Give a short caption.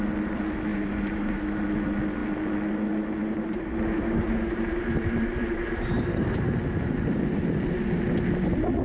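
Wind rushing over the microphone while riding a 3000 W 48 V electric dirt bike, with the motor's steady whine underneath.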